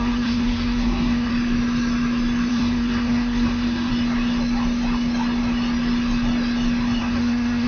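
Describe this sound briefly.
Hot air rework station blowing hot air onto an HDMI connector's solder joints to melt them for desoldering. It makes a steady blower hum with a constant hiss of air.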